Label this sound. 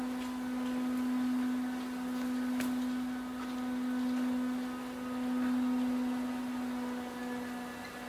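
ship machinery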